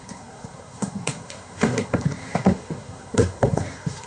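Plastic K'nex pieces clicking and knocking as the model is handled and parts are snapped together on a wooden table: a scattered run of sharp clicks starting about a second in.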